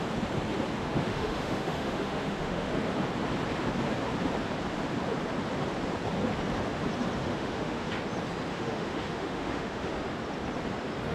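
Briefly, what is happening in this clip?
Steady rush of a fast river's rapids below, an even roar of water with a faint click or two.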